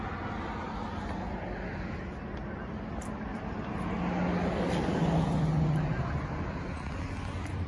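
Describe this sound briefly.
Steady outdoor road-traffic noise.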